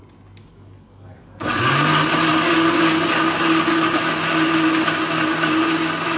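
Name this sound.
mixer grinder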